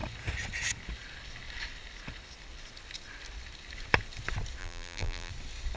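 Mountain bike rolling down a rough dirt trail: a steady low rumble with scattered knocks and rattles as the bike goes over rocks and bumps.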